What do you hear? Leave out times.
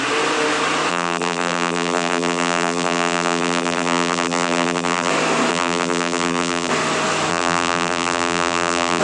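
Vitamix blender starting after two clicks and running steadily, puréeing thick roasted pumpkin pulp with no added water.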